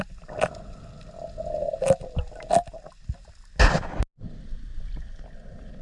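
Underwater handling of a speared gray triggerfish on the spear shaft: scattered sharp clicks and knocks over a steady hum. A loud rushing burst comes about three and a half seconds in and cuts off abruptly.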